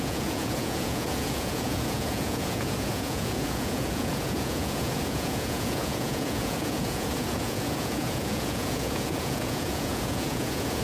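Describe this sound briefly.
Fast-flowing river water rushing steadily over rocks in a small cascade, a loud even roar of white water close by.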